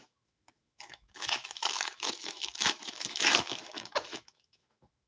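Foil trading-card pack wrapper being torn open and crinkled by hand: a run of crackling and tearing from about half a second in until about four seconds in, with a few small clicks before and after.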